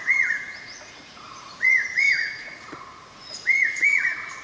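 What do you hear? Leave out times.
A bird calling over and over in the forest.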